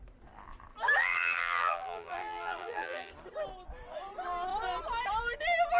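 A woman's short, loud scream of fright about a second in, set off by a person hidden in a bush disguise, followed by several people laughing and talking excitedly.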